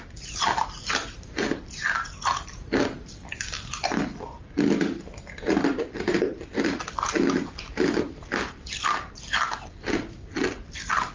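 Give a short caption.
Ice being bitten and chewed.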